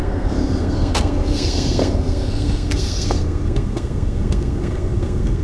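Low, steady rumbling drone with a faint hum over it, scattered light ticks and two soft hissing swells about one and a half and two and a half seconds in.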